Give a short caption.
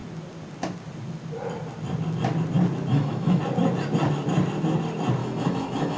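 Hand piercing saw sawing a slot in a metal plate held on a wooden bench pin: steady back-and-forth rasping strokes with a few sharp clicks.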